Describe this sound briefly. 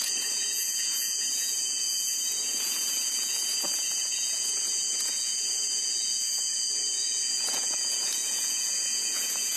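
Steady night chorus of crickets and other insects.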